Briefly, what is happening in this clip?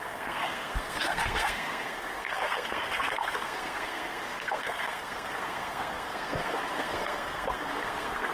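Shallow river water running and lapping close by.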